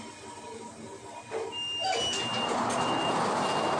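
Hitachi passenger lift arriving at a floor: its doors slide open about halfway through with a rising rush of noise, while a short high beep repeats about twice a second.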